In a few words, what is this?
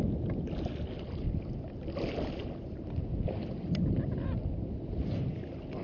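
water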